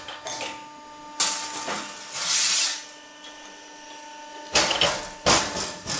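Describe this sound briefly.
Long fishing-rod blanks sliding through and knocking against a steel jig: a few sharp knocks, a scraping slide.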